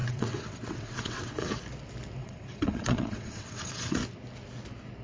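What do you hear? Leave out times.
Clear plastic bag and paper leaflet crinkling and rustling as they are handled.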